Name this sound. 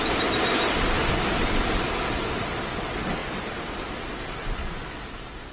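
ocean surf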